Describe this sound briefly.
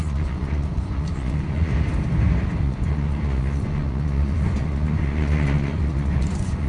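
Steady low rumble of a passenger train's wheels and running gear, heard from inside the coach as it rolls across a steel truss bridge.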